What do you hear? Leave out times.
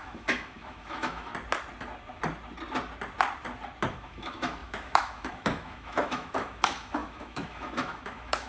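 Table tennis drill.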